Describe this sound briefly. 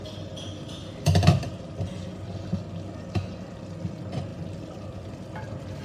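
Wooden spatula stirring thick fish and tomato curry in a cast-iron pan.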